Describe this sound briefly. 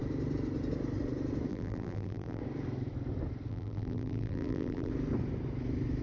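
Honda three-wheeler's single-cylinder engine running under way on a trail, its note rising and falling with the throttle, with some clattering from the machine over rough ground.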